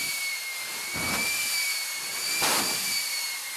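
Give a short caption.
Jet engine of the Bone Shaker jet semi truck running with a steady high whine.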